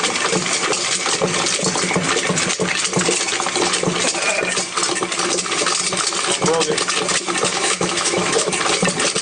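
KitchenAid stand mixer running steadily, its beater churning a calculator, pencils and paper in a stainless steel bowl, with a continuous clatter of hard plastic rattling and scraping against the bowl.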